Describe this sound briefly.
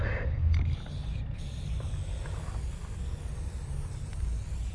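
Aerosol spray-paint can hissing as graffiti is sprayed onto a wall, over a steady low rumble of street noise.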